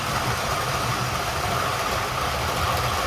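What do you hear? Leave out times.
Model railway locomotive running along the track with its coaches: the steady whine of the small electric motor over the rumble of wheels on the rails.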